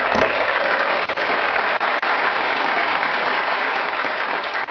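Audience applause after a live-recorded Umbanda ponto cantado. The last drum beat and sung note end about half a second in, and the clapping fades slowly toward the end.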